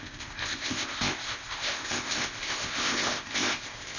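Christmas wrapping paper being torn and crumpled by hand off a gift, in a string of rustling, crinkling surges, loudest about a second in and again around three and a half seconds.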